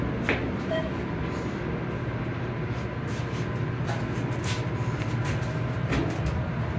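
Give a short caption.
Elevator car travelling between floors: a steady low hum, with a few light clicks and knocks scattered through it.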